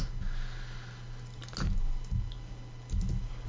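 Computer keyboard keys clicking a few times, spaced out, with some soft low thumps and a faint steady low hum underneath.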